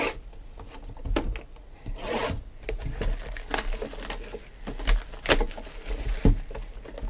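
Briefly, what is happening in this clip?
Plastic shrink-wrap being torn and pulled off sealed Panini Immaculate card boxes, with the cardboard boxes and lids rubbing and sliding: a string of short scrapes, rustles and crinkles.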